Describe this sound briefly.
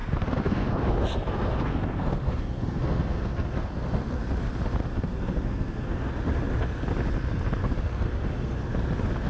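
Motorcycle running along a road at speed, with wind rushing over the camera microphone.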